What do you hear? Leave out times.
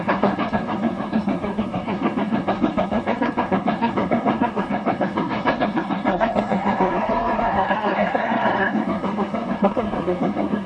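Steam locomotive hauling a train of coaches, its exhaust beating rapidly and steadily.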